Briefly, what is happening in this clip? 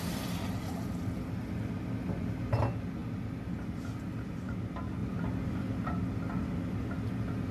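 Chopped onions sizzling in oil in a stainless steel pot, stirred with a wooden spoon that knocks against the pot a few times, over a steady low hum.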